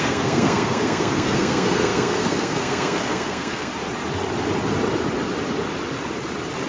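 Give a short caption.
Waves breaking and washing up on a beach.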